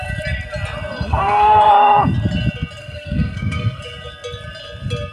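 Bells on grazing cattle ringing and clanking on several pitches. A cow gives one long moo about a second in, lasting about a second.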